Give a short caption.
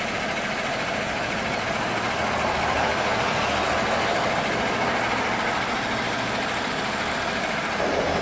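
GMC pickup truck engine idling steadily under an even outdoor hiss.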